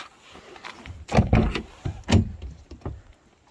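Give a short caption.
Irregular knocks and thumps of a minivan's driver door being opened and handled, with fumbling inside the cab.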